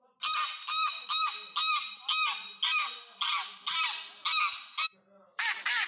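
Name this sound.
goose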